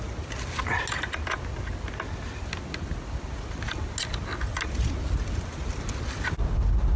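Scattered light metallic clicks and small rattles as a Beam Machine steel guide is fitted and clamped by hand onto a Husqvarna chainsaw bar. A low rumble rises near the end.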